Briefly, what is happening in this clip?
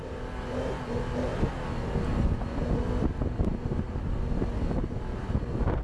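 A four-wheel drive's engine pulling up a soft-sand hill climb.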